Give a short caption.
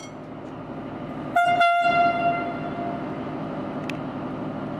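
A passing locomotive's wheels give a high, steady squeal, which ends at a cut.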